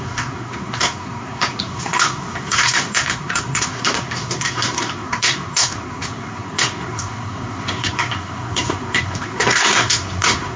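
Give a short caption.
Thin protective plastic film being peeled off a new iMac: irregular crackles and snaps, with a few longer rustling stretches as larger pieces pull away.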